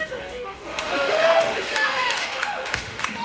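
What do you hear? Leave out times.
A basketball bouncing and dribbling on a hardwood gym floor during live play, echoing in a large gymnasium, with players' and onlookers' shouts mixed in.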